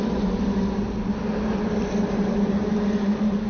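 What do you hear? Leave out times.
A boat engine running steadily.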